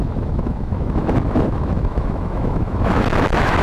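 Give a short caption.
Wind buffeting the microphone of a mountain bike's handlebar camera while riding at speed on tarmac.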